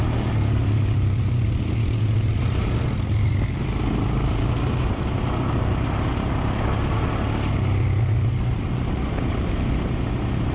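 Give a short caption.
Quad bike (ATV) engine running while riding at speed, heard from the rider's seat. It is loud and fairly steady, with a broad rushing noise over the engine note.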